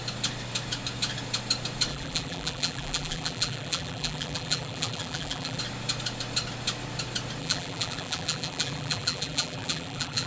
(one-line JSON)
{"title": "Alleyway in Athens, GA USA - HVAC wit a beat", "date": "2018-08-17 08:38:00", "description": "This is a hip HVAC unit in an alleyway behind three businesses.", "latitude": "33.94", "longitude": "-83.39", "altitude": "235", "timezone": "GMT+1"}